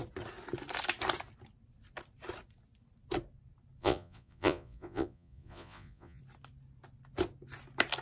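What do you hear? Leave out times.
Thick, activated jelly slime being kneaded, stretched and squeezed by hand, giving irregular sticky crackles, wet pops and sharp clicks as air pockets burst and the slime tears and folds.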